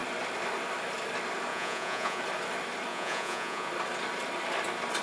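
Omega VRT350 masticating juicer running steadily and quietly, with a few faint clicks. The auger takes in a hard pineapple piece with hardly any change in the sound; the machine is working normally.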